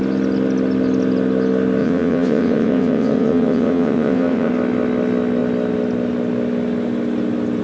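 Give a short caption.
ACA SuperBanshee outdoor warning siren sounding its steady test tone. The pitch drifts slightly lower and the sound slowly gets quieter.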